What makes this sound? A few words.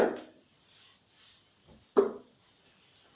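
dartboard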